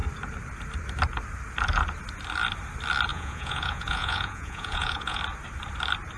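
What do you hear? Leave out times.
Hardy Altex No. 2 Mk V fixed-spool reel being wound.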